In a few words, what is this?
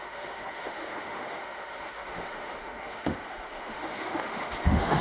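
river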